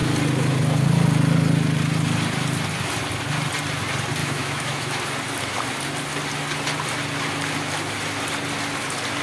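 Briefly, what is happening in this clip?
Light rain falling on puddles and wet ground, a steady hiss.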